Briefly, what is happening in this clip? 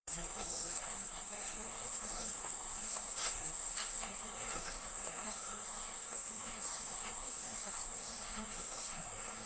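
A steady, loud, high-pitched insect chorus shrilling in rainforest, with scattered faint clicks.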